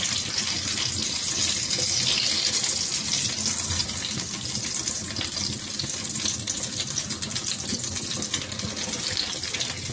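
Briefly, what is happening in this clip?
Potato cutlets shallow-frying in hot oil in a nonstick pan: a steady high sizzle with fine crackling, with a few soft knocks of a wooden spatula as the golden-brown cutlets are turned and lifted out.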